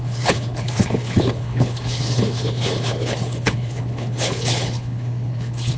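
Cardboard box and styrofoam packing being handled: scattered clicks, scrapes and rustles as the box's end flap is opened and the inner packing is pulled out, over a steady low hum.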